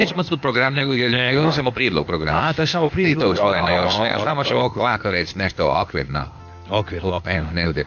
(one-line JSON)
{"title": "Pag, Croatia, Karneval Announcing - Radio Pag Archive", "date": "1998-02-21 10:30:00", "latitude": "44.45", "longitude": "15.05", "altitude": "3", "timezone": "Europe/Zagreb"}